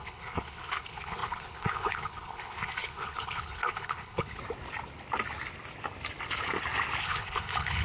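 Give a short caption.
Hands groping through mud and shallow muddy water, with irregular small splashes, sloshes and squelches.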